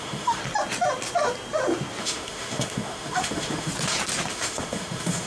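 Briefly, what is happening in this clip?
Smooth-faced Pyrenean Shepherd puppies, about four weeks old, playing.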